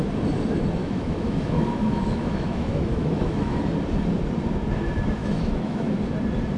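Passenger train running along the track, a steady rumble of wheels and carriage heard from inside the coach.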